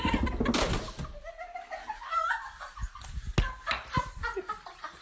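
A man bumping down a carpeted staircase on his backside, with thuds as he hits the steps and a drawn-out, wavering vocal noise from him partway down. Laughter comes from those watching.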